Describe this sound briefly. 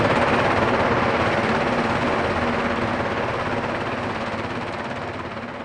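Boeing CH-47 Chinook tandem-rotor helicopter lifting off and climbing, its rotors beating with a rapid, even chop.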